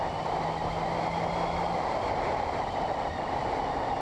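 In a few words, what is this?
motorcycle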